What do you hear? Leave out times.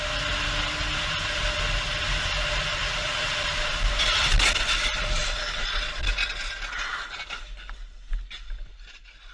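Steady road and wind noise of a vehicle moving fast.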